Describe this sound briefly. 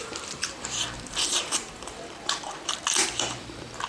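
Close-miked chewing and biting of chicken curry with rice: irregular wet smacks and sharp mouth clicks, now and then a louder crunch.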